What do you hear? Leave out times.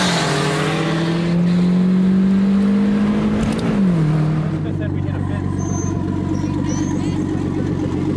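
A Datsun 280ZX Turbo and a Nissan 240SX racing at full throttle. The engine note climbs in pitch and drops back at each upshift, several times over.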